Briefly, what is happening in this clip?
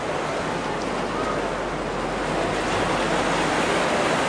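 Steady rushing of sea surf.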